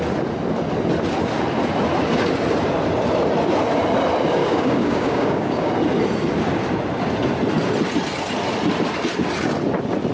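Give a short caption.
Freight train of container wagons passing close by: steady noise of steel wheels running on the rails, with repeated short clicks as the wagons roll over the track.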